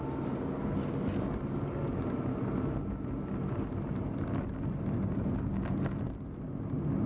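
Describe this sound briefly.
Vehicle engine and road noise heard from on board while driving.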